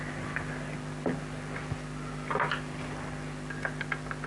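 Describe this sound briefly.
A small screwdriver driving screws into the plastic cover of an electrical extension box.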